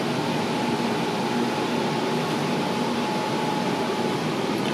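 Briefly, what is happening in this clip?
Steady room tone: an even hiss with a faint steady hum.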